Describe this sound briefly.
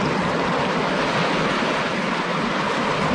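Sea waves washing onto a sandy shore, mixed with wind.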